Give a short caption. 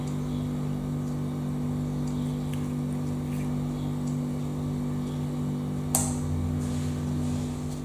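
A steady low hum.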